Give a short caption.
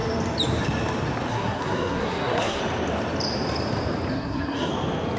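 Badminton rally in a large indoor hall: sharp racket strikes on the shuttlecock and short high squeaks of court shoes on the wooden floor, over a background murmur of voices.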